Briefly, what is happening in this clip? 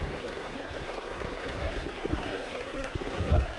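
River water flowing steadily.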